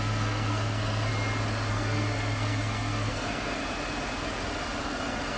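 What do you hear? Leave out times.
A Tormach CNC lathe runs a hard-turning pass, a cubic boron nitride insert taking a thin cut on a hardened steel dowel pin.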